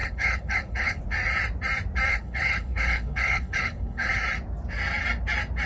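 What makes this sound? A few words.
animal call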